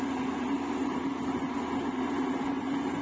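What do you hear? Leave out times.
Maxxi BIMO 102 rice combine harvester's engine running steadily under load as the machine works its way out of a mud rut, its drone easing slightly later on as it pulls away.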